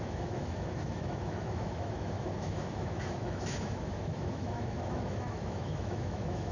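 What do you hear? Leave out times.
Steady low rumble inside a suburban electric train carriage while it runs. A few sharp clicks or knocks stand out.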